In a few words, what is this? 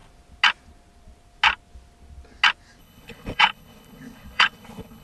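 clock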